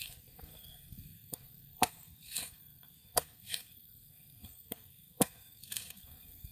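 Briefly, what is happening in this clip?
Machete chopping into the husk of a young green coconut, trimming it open.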